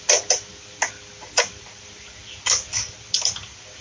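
A steel spanner clicking on a motorcycle's rear chain-adjuster lock nut as the nut is worked loose: about nine sharp metallic clicks at uneven intervals.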